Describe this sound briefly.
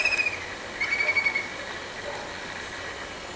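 A bird calling.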